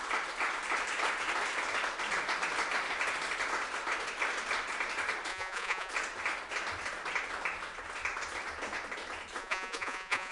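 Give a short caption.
Audience applauding.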